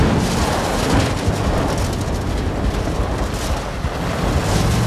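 A cargo van and a chasing SUV running hard and sliding on loose gravel and dirt, with tyres skidding and spraying grit. A low engine note is heard near the start and climbs again near the end.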